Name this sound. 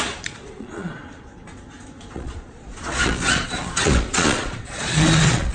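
cordless drill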